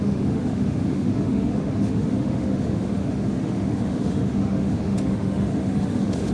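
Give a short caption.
Steady cabin noise of a jet airliner in flight: engine and airflow rumble with a low hum.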